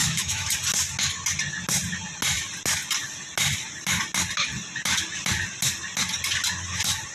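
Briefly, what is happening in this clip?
Hand hammer striking red-hot steel on an iron anvil while forging a garden trowel blade.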